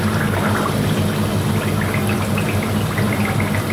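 Onions and tomato paste frying in hot oil in a pot: a steady sizzle with small crackling pops about halfway through.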